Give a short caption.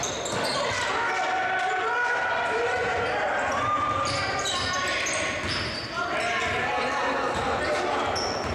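Basketball game sound in a school gym: the ball bouncing on the hardwood floor, with players, coaches and spectators talking and shouting throughout, all echoing in the large hall.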